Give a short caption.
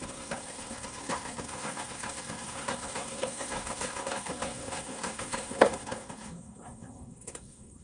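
Restored Regnis treadle sewing machine stitching cloth.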